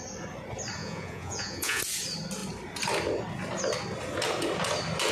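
Insulated wire being pulled through flexible plastic conduit into a plastic utility box: sharp clicks and dry scraping, with about five short high chirps that fall in pitch.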